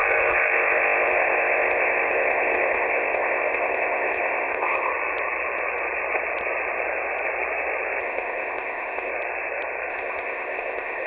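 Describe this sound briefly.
Shortwave amateur radio receiver on the 20-metre band at 14.325 MHz, hissing with steady static on an open single-sideband voice channel while no station is transmitting. A few faint crackles come through.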